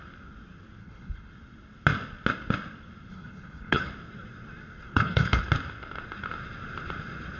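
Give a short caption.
Distant aerial fireworks bursting.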